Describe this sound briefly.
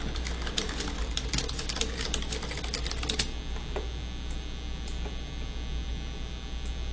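Typing on a computer keyboard.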